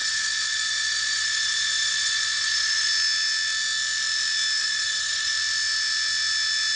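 Minion-figure toy helicopter's small electric motors and twin counter-rotating rotors whirring as it hovers: a steady, high-pitched whine that dips slightly near the end.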